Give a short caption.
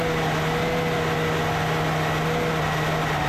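1979 Scorpion TKX 440 Whip snowmobile's two-stroke engine running under load while breaking trail through snow.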